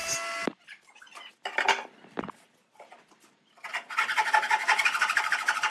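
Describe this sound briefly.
A power tool runs with a steady whine.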